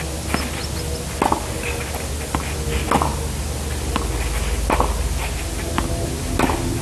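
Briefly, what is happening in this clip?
Tennis balls struck by rackets in a rally.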